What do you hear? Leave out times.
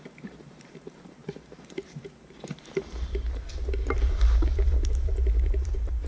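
Footsteps in fresh snow at a steady walking pace, with a few sharp snaps.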